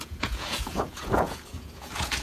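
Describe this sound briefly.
Pages of vintage hardback picture books being turned and handled: irregular paper rustling and crinkling with scattered short taps and clicks.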